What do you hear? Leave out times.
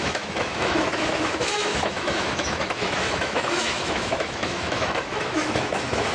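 Loaded covered hopper grain cars of a freight train rolling past close by: a loud, steady rumble of steel wheels on rail, with repeated clacks as the wheels cross rail joints.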